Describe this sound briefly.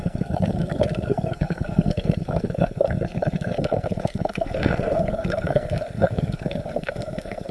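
Shallow sea water heard through a camera held just under the surface: a muffled, steady rush of moving water as waves wash over it, with faint crackling.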